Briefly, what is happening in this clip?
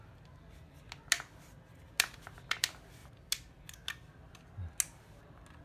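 Sharp clicks and knocks from handling a Nati 9.6 V cordless drill as it is tried again: plastic parts and trigger clicking with no motor running, so the drill does not start. The clicks come singly at uneven intervals.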